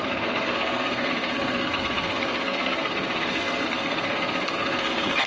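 Boat motor running steadily: a constant hum with a stack of whining overtones. A short burst of rustling handling noise comes near the end.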